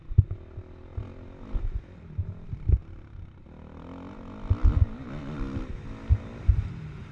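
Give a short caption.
Kawasaki KX450F four-stroke single-cylinder motocross engine revving up and down through the gears under race throttle, heard onboard.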